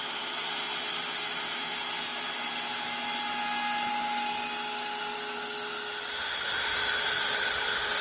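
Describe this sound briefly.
CNC-driven wood router spinning a 5/8-inch two-flute carbide bit at around 21,000 RPM while it surfaces the face of a maple slab: a steady high whine over the rasp of the bit cutting wood.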